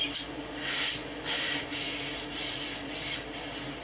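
A hand rubbing wood-grain veneer down onto a loudspeaker cabinet in several long hissing strokes, pressing the veneer flat onto the board. A sharp tick comes just before the strokes begin.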